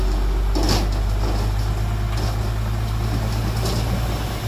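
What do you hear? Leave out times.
Diesel engines of a loaded dump truck and a small crawler bulldozer running steadily.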